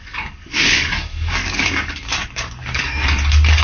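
Plastic packet of sliced ham crinkling and rustling as slices are pulled out and laid on bread, in a string of short crackles. A low rumble comes in during the last second.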